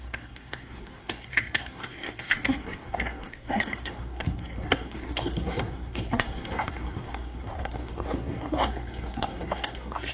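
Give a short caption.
Newborn XL American Bully puppies whimpering and squeaking in short, wavering cries.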